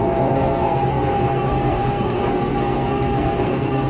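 Nespresso Vertuo Next coffee machine brewing: the capsule spins and the pump runs, giving a steady whirring hum with one constant high tone as the coffee streams into the mug.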